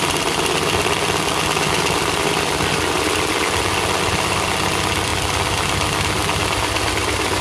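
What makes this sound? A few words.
cordless drill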